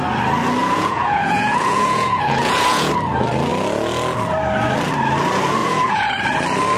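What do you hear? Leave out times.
Fox-body Ford Mustang doing donuts: its rear tires squeal without a break, the squeal wavering up and down in pitch as the car spins, over an engine revving up and down.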